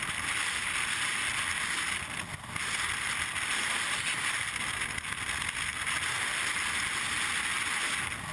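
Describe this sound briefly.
Loud, steady wind rush of skydiving freefall blasting over a body-worn camera's microphone.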